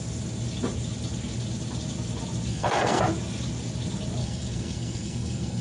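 A full gallon plastic pitcher of tea set down on the kitchen counter, with one brief loud slosh and knock a little over two and a half seconds in, over a faint steady hiss.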